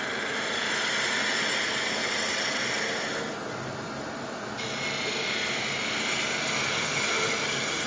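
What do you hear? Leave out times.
Woodturning tool working wood on a spinning lathe.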